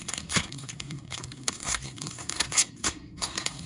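Sealed Bowman Draft jumbo trading-card packs being handled and stacked, their wrappers crinkling in irregular bursts.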